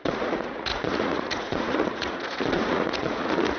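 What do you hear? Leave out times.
Fireworks going off one after another.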